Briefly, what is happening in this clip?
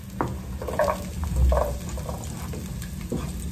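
Food sizzling in hot oil in a non-stick frying pan as chopped garlic and onion go in, with a spatula stirring and scraping against the pan.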